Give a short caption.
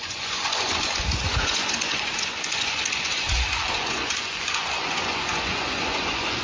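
N gauge model train running past on its track: a steady light hiss.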